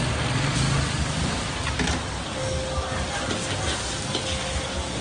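Pad thai frying in a wok on a gas burner: a steady sizzle, with a few short knocks and scrapes of a metal spatula against the wok.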